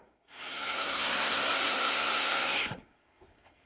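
Power drill running steadily for about two and a half seconds, then stopping, as it drives a screw to assemble a cabinet case. A short click comes just before it.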